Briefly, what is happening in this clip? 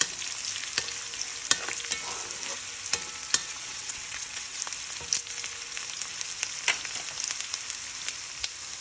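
Sliced onion, garlic and green chillies sizzling in hot oil in a wok: a steady hiss with scattered crackles and clicks, as a wooden spatula stirs and scrapes the pan.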